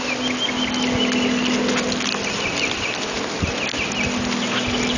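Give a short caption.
Outdoor ambience: a steady low hum under faint bird chirping.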